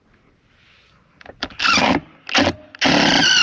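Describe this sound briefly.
Electric drill boring a countersink into an existing screw hole: a few short trigger bursts.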